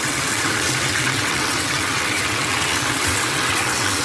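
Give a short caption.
Chicken in tomato sauce simmering in a nonstick frying pan while it is stirred with a silicone spatula, a steady bubbling hiss.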